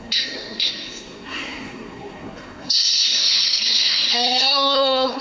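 Loud, steady hissing from the kitchen end of a video call, starting abruptly about three seconds in, with a voice rising over it near the end.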